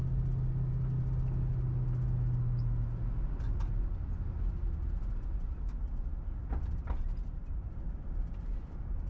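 A car driving, heard from inside the cabin: steady engine drone and road noise. A steady hum drops lower in pitch about three and a half seconds in, and a few faint clicks come through now and then.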